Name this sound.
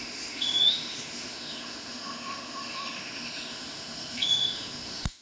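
cricket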